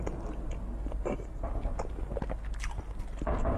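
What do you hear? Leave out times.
Close-miked chewing and biting of boiled egg coated in spicy noodle sauce, with many short wet mouth clicks.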